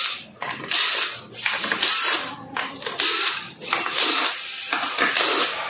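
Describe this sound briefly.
Cordless drill-driver whirring in many short bursts as it backs the screws out of an electric scooter's deck cover.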